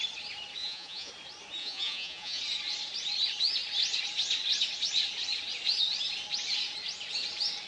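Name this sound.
birds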